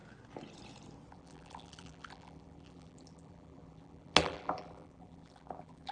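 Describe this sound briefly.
Lime juice dripping from a handheld citrus press into a glass bowl, with faint scattered clicks.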